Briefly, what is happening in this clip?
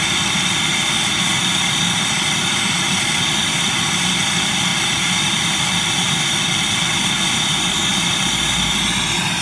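Gas brazing torch burning with a steady rushing hiss as a copper line is brazed onto a refrigerator compressor stub.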